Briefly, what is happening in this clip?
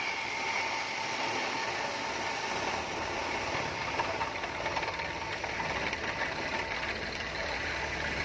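HMT radial drilling machine running, its twist drill boring through thick steel plate: a steady machine noise with a faint high whine from the cutting.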